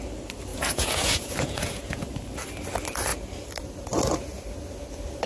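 A spatula stirring and scraping glue-and-sand slime in a bowl as laundry detergent activates it: faint, irregular clicks and short scrapes.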